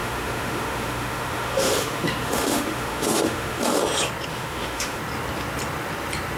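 A person slurping hot kimchi noodle soup from a bowl: a run of short, quick slurps between about one and a half and three and a half seconds in, the last one the loudest.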